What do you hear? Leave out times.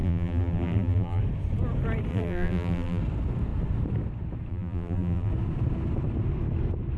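A bus running along a rough road, heard from inside the cabin: a steady engine and road rumble with frequent short knocks and rattles as the bus jolts.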